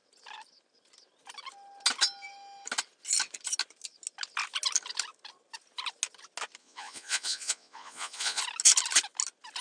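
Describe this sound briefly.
Sheet aluminium being handled, slid and scraped against the steel beam of a Magnabend sheet-metal folder: an irregular series of scratchy strokes, with a couple of short metallic rings.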